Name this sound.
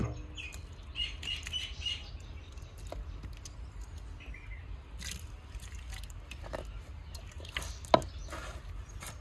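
bird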